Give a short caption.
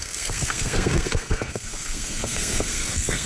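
Mountain bike riding down a dirt singletrack: tyres rumbling over the rough ground with a continuous clatter and rattle from the bike, and wind buffeting the microphone.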